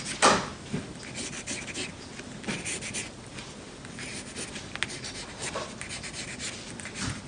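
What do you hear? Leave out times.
Pencil lead scratching faintly on paper in many short sketching strokes.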